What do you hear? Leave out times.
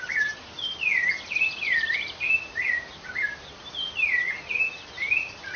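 Rufous-bellied thrush (sabiá-laranjeira) singing.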